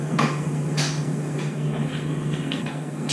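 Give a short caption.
A few scattered light clicks and taps over a steady low hum.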